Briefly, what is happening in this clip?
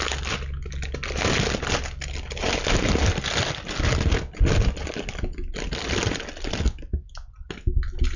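Plastic wrap crinkling and rustling as a large bundle of small plastic bags of diamond-painting drills is unwrapped and handled, with many irregular crackles and clicks.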